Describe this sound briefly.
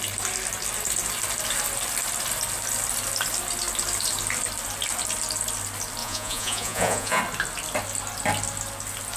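Beaten egg with tomato, green chilli and coriander frying in hot oil in a metal pan: a steady crackling sizzle.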